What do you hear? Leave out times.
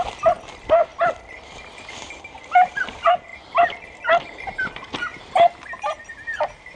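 Hunting dog baying.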